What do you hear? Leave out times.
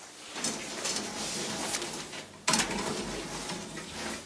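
Elevator doors of a 1987 Valmet-OTIS hydraulic lift sliding and rattling.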